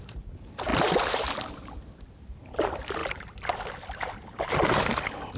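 Hooked tarpon thrashing at the surface beside a boat's hull: a series of splashes, the loudest about a second in and again near the end.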